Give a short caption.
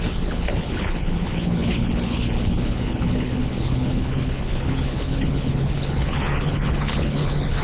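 Steady high-pitched drone of insects in the swamp.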